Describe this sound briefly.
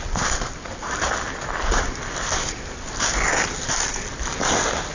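Footsteps on a dry, leaf-littered stony trail.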